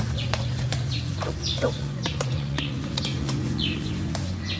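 Hand-milking a cow: short spurts of milk squirting into a small plastic cup, while a bird chirps over and over in short falling calls above a steady low hum.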